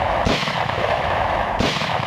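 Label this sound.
pistol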